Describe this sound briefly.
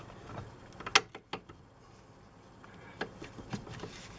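A few light metallic clicks and scrapes as a bolt and a pry screwdriver shift against the rusty strut bracket and steering knuckle while the bolt holes are worked into line against the spring's pressure.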